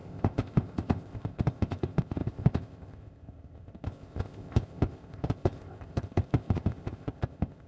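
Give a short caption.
Fireworks display.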